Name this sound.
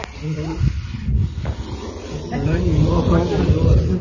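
cobra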